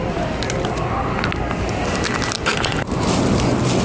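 Plastic packaging crinkling, with scattered sharp clicks and crackles as it is handled. The clicks come thickest a little before three seconds in.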